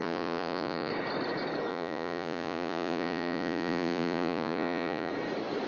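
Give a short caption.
Steady engine-like rumble with a hiss, from radio-controlled model trucks and construction machines running.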